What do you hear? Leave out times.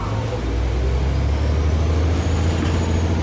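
The Cummins ISM inline-six diesel of a 2000 Neoplan AN440A transit bus pulling under load, heard from inside the passenger cabin.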